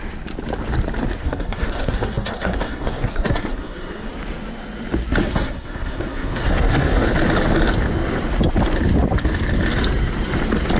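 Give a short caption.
Santa Cruz V10 downhill mountain bike descending a rough trail at speed: tyres rolling over dirt and rocks with the bike rattling and knocking over the bumps, and a heavy rumble of rushing air.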